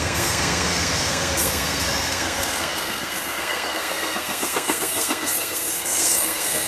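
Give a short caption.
Amtrak passenger train passing.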